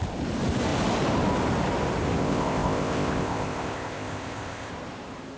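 Heavy surf crashing against a sea wall, a rushing wash of breaking water that swells up just after the start and slowly fades over the last couple of seconds.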